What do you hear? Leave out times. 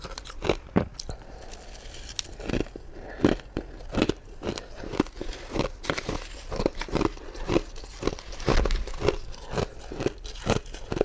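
Shaved ice being bitten and chewed, a rapid, continuous run of crisp crunches.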